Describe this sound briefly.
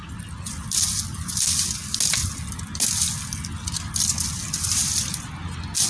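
Small hatchet chopping thin dry branches on the ground.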